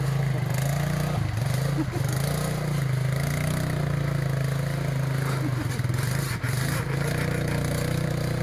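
ATV engine running steadily at low revs while the quad wades through shallow lake water, its note dipping briefly a few times.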